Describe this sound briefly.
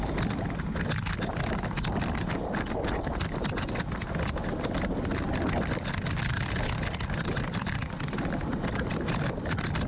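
Wind buffeting a GoPro's microphone while riding a road bike: an uneven, continuous rushing noise.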